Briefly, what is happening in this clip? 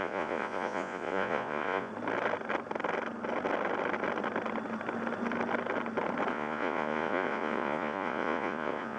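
Yamaha Fazer YS250 motorcycle's single-cylinder engine running under way, mixed with a steady rush of wind and road noise.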